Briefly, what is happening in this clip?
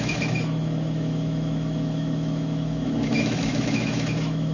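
Sewing machine stitching in four short runs, the last one the longest, over a steady motor hum.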